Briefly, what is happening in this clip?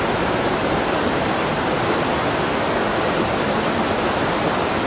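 A steady, even hiss with no distinct events, unchanging in loudness throughout.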